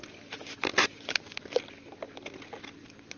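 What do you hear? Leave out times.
Irregular clicks and scuffs, most likely footsteps on dry dirt with the rattle of paintball gear.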